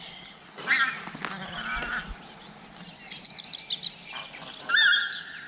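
A flock of wild geese calling in flight, with a quick run of honks about three and a half seconds in and a louder, longer call near the end.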